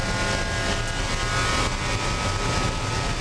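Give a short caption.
Spec Miata's four-cylinder engine running hard under race load, heard from inside the stripped cabin with road and wind noise.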